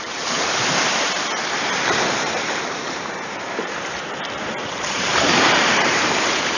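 Small waves washing up onto a sandy beach, surging loudest about four and a half to five and a half seconds in, with wind buffeting the microphone.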